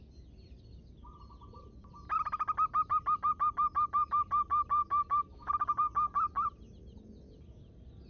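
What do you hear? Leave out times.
Zebra dove (perkutut) calling in three bouts of rapid staccato cooing.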